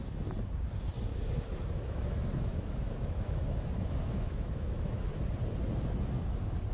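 Wind buffeting the microphone during a fast downhill ski run, with skis hissing through powder snow; a brief louder swish of snow comes near the end.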